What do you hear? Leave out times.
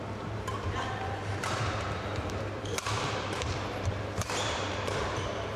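Badminton rally.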